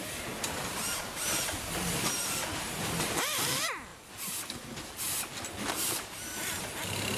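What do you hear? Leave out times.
Pneumatic screwdriver driving screws into steel concealed cabinet hinges: repeated spells of the tool running with a hissing air exhaust, its whine sweeping in pitch as the trigger is pressed and released.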